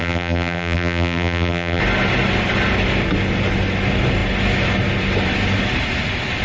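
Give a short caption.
Car engine idling steadily, with a few light knocks and clicks.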